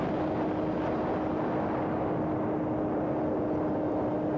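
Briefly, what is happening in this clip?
Homemade radio-controlled airplane's electric motor and propeller running in flight: a steady drone at an unchanging pitch over an even rushing noise.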